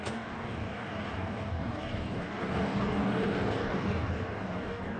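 Steady rumble of vehicle engines and traffic, swelling about two and a half to four and a half seconds in as a vehicle passes. A single sharp click comes about half a second in, as the metal driver is worked on the engine cover's screws.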